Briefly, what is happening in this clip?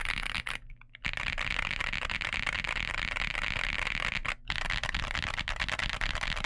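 Continuous fast typing on a Womier RD75 mechanical keyboard fitted with full-POM linear switches and double-shot PBT Cherry-profile keycaps: a dense clatter of keystrokes. It breaks off abruptly in several brief silent gaps.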